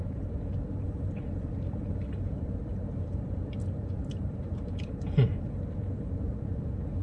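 A man sipping a soda from a paper fountain cup, with faint mouth clicks and swallows, over a steady low hum inside a car. A little after halfway comes one short throaty "mm" sound.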